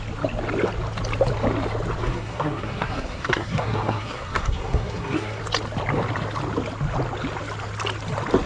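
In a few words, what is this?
paddle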